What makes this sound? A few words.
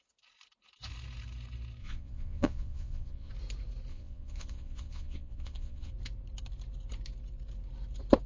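power screwdriver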